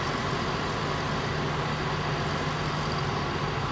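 Y1 diesel railcar moving slowly up to a stop, its diesel engine running with a steady low hum.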